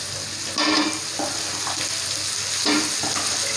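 Chopped vegetables frying in oil in a wok, with a steady sizzle and two sharp, louder bursts of sizzling, about half a second in and about two and a half seconds in, as handfuls of round eggplant and long beans are tipped into the hot pan.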